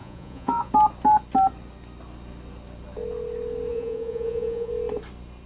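Touch-tone telephone being dialed: five quick key beeps within about a second and a half, then after a pause one steady ring of the ringback tone, about two seconds long, as the called number rings.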